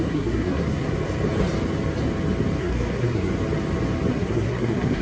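Shop heater running: a steady low rumble with a faint constant hum.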